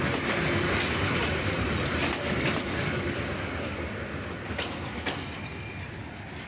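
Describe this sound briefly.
Bangladesh Railway intercity passenger coaches rolling past at close range, a steady rumble with the wheels clacking over rail joints.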